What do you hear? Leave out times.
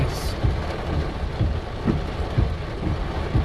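Heavy rain pelting a vehicle's windshield and body, a dense steady wash with a deep low rumble of thunder underneath.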